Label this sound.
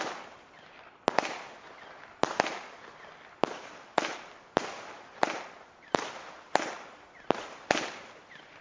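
firework cake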